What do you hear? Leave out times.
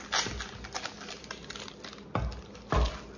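Parchment paper crinkling and rustling in irregular bursts as it is handled and peeled back from a frozen slab, with a few soft knocks.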